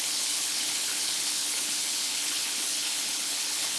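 Scallops frying in browned butter in a nonstick pan, a steady, even sizzle.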